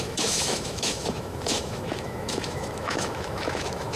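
Footsteps of two men crunching through snow, irregular steps about every half second.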